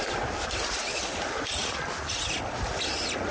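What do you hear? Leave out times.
River water washing and lapping around a floating boat.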